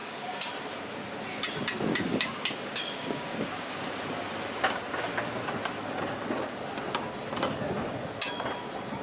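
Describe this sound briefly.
Two steel spatulas tapping and scraping on a rolled-ice-cream cold plate while chopping cherries.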